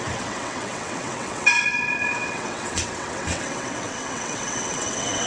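A GVB Siemens Combino tram rolls past close by on street rails, with steady rolling noise. About two seconds in, its bell rings once loudly and fades over about a second. A sharp knock follows a second later, and near the end a thin high wheel squeal rises.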